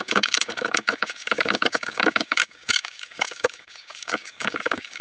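Quick irregular metallic clicks and taps of an Allen wrench working the exhaust manifold bolts as they are snugged up, dense for the first two and a half seconds, then sparser and fainter.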